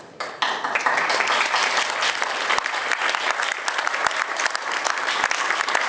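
A roomful of people applauding. A few scattered claps swell into full, steady clapping about half a second in.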